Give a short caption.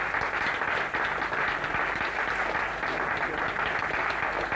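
Audience applauding, a dense, steady patter of many hands clapping over a low electrical hum.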